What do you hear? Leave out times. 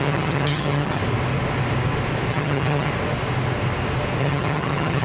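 Steady, loud machinery drone with a strong low hum, with a few light metallic clicks from work at the generator's battery terminals.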